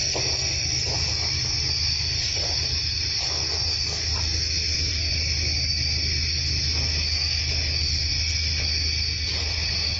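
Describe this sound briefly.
Steady high-pitched chorus of night insects such as crickets, under a low steady hum, with a few faint rustles in leaves and gravel.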